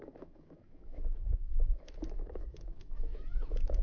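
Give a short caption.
Wind rumbling on the microphone, with nylon tent fabric rustling and light clicks from the tent poles as a dome tent is handled and raised.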